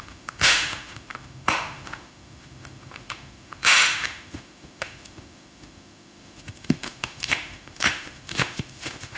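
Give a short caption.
Sticky slime pressed and pulled by hand, popping sharply: a few single pops.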